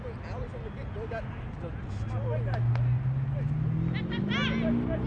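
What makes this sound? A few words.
engine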